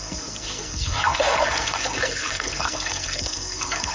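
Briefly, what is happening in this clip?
Water running and dribbling off large washed red pomfret fish as they are lifted, splattering on the ground.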